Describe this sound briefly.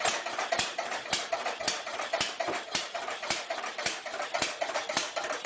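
Old car engine idling steadily, its even running note laced with a fast, regular clatter of ticks.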